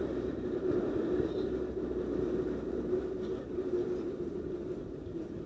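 A motor vehicle's engine running with a steady hum and low rumble, gradually fading away.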